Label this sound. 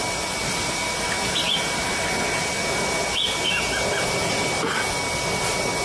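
bird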